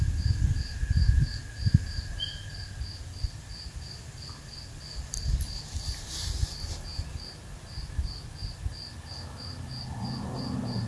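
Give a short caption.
Spring peeper frogs calling, faint.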